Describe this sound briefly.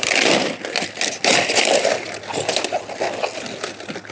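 Cabbage leaves crinkling and tearing as a head of cabbage is handled and cut free with a long knife, in irregular bursts.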